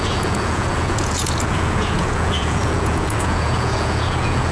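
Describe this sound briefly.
Green iguana biting and tearing at a hand-held collard green leaf: a few scattered crisp crunches, over a steady low rumble in the background.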